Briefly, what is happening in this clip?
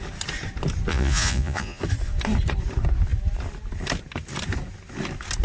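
Irregular clicks, taps and rustling of a hand working among plastic trim and wiring behind a car's dashboard, feeling for the heater blower's final stage resistor.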